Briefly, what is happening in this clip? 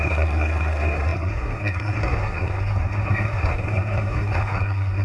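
Onboard sound of a Florida Spec Modified (sling shot) race car's engine running at racing speed, loud and steady.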